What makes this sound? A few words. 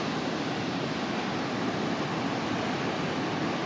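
surf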